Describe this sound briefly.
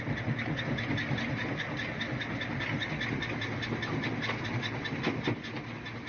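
Rock crusher running under load: a steady machine drone with a dense, continuous crackle of stone being crushed.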